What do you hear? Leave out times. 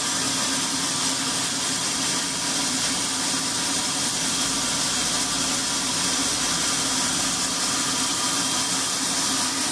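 Carriage band sawmill running steadily: a constant motor hum under a high hiss from the blade sawing timber.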